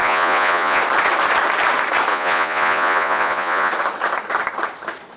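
Audience applauding: many hands clapping together in a dense, even patter that dies away a second or so before the end.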